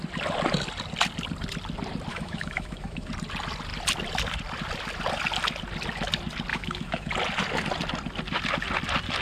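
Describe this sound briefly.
Shallow seawater sloshing and trickling as a plastic basket of mud is swished through it to wash out clams, with a continual patter of small clicks.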